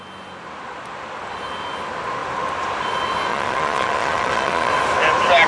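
Approaching train rumbling, growing steadily louder, with a steady high whine running through it.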